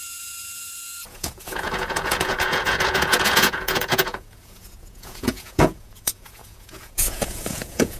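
Greenworks cordless electric hydraulic jack, its ram going down with a dense, fast rattle for about three seconds. A few light knocks follow, then a sharp click near the end.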